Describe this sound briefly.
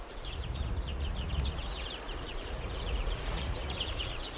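Many different birds chirping and calling at once from dense flowering bush, a busy, continuous chorus of short high calls.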